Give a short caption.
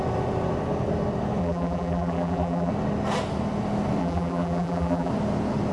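John Deere 9500 combine running steadily at working speed while its unloading auger empties soybeans into a grain truck: a constant machine drone with a steady hum.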